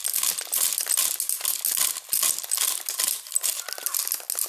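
Dry corn kernels crackling and snapping off the cob as it is twisted through a homemade sheller made of PVC water pipe with screws poking through it, a fast, irregular crackle with kernels dropping into the basket below.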